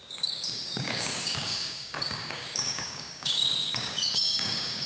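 A basketball being dribbled on a hardwood gym floor, its bounces coming as repeated thuds, mixed with many short, high squeaks of sneakers on the floor as players cut and stop.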